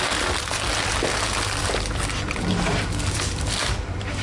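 Plastic ice cream wrappers crinkling and rustling as handfuls of bars are dropped into a plastic shopping basket, with scattered clicks and a sharper knock about three and a half seconds in, over a low steady hum.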